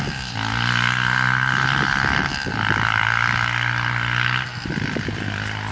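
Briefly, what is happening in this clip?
Dirt bike engine running at a steady pitch.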